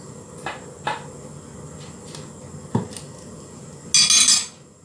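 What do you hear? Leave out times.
Metal spoon clinking lightly against small ceramic ramekins while vinegar is measured out, a few single clinks.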